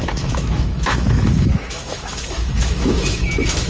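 Low steady background hum of a store aisle with a few light clicks and a muffled knock from handling plastic toy packaging and the camera.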